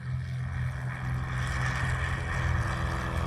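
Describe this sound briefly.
A light propeller airplane droning past the runway.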